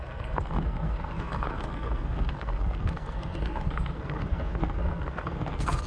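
Handling and rustling noise on a body-worn camera's microphone as the wearer pushes along through grass and brush. A steady low rumble runs under dense crackling of leaves and stems rubbing against it, with a louder burst of rustling near the end as the camera is covered.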